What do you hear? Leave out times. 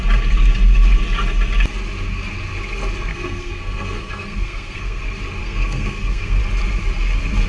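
Wind buffeting a GoPro microphone on a sailing catamaran, with water rushing past the hulls; the low rumble rises and falls in gusts.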